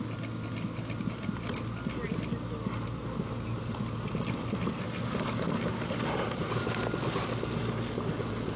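Hoofbeats of a galloping horse on turf, growing louder about five and a half seconds in as it lands from a fence close by, with one heavier thud there, then fading as it gallops away.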